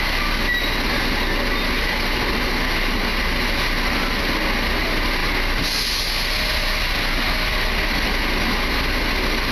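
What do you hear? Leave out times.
Steady running noise inside an electric train carriage on the move: wheels on the rails and running gear.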